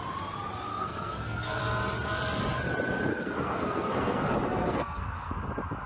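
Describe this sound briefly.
Emergency sirens on FDNY apparatus wailing, two or more at once, each rising and falling slowly out of step with the others.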